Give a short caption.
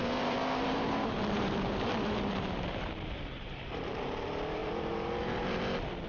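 Formula 3000 single-seater's 3-litre V8 at racing speed, heard from an onboard camera: the engine pitch climbs again and again and drops back at each gear change and each lift for a bend, over a rush of wind and road noise.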